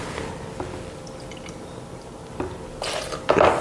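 A quarter cup of water poured from a measuring cup into a blender jar of seeds, a short pour about three seconds in after a quiet stretch with a faint clink.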